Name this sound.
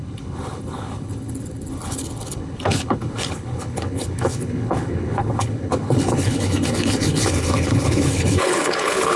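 scrubbing brush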